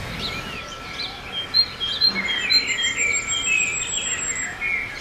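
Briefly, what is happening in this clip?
Many small birds chirping and singing together, overlapping short warbled calls.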